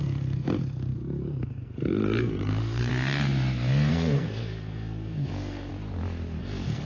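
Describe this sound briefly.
KTM 450 sport ATV's single-cylinder four-stroke engine being ridden hard on a dirt track, its pitch rising and falling several times as the throttle is opened and closed.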